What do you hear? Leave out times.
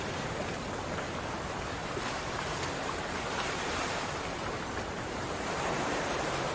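Chicken and turnip curry boiling hard in an open pot, a steady bubbling as it is cooked down to thicken.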